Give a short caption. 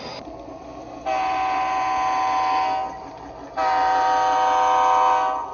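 Sound-equipped HO-scale GE C44-9W model locomotive blowing its horn in the grade-crossing pattern: long, long, short, long. Before the horn, a louder swell of noise cuts off suddenly; after it, a quieter steady running sound.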